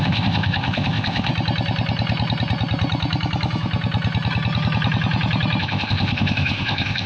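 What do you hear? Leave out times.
Single-cylinder diesel engine of a two-wheel hand tractor running under load as it pulls a plough through dry, weedy paddy soil, with a steady fast firing beat.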